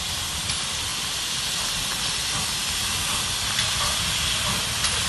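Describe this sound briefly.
GWR 2800 class 2-8-0 steam locomotive hissing steam as it starts to move slowly, the hiss growing a little louder as it comes nearer.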